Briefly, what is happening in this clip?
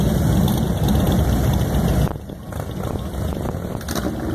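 Several motorcycle engines running together in a low rumble.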